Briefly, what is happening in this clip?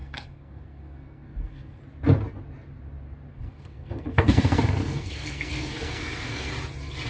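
Kitchen prep sounds: scattered knocks and clinks of utensils and dishes.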